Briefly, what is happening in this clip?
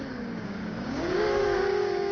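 QAV250 racing quadcopter's brushless motors and propellers whining, picked up by the camera riding on the quad.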